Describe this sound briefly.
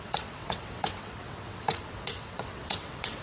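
Pileated woodpecker chiselling into a tree trunk to dig out a cavity.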